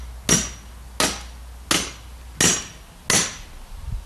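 A laptop being struck with a metal rod: five sharp hits about 0.7 s apart, each with a brief high metallic ring.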